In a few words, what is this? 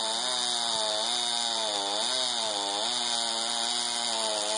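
chainsaw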